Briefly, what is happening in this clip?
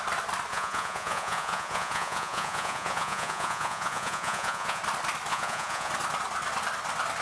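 2014 Indian Chief Classic's Thunder Stroke 111 air-cooled V-twin engine idling steadily.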